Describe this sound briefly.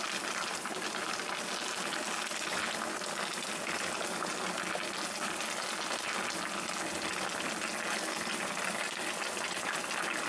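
Pot of cut vegetables simmering on a gas stove: a steady hiss with fine crackling.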